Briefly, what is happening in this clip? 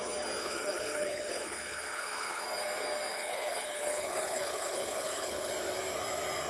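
Bissell ProHeat 2x Revolution Pet Pro Plus carpet cleaner running, its suction drawing through the hose and hand tool as the tool is worked over the carpet. The sound is a steady motor whine over an even hiss.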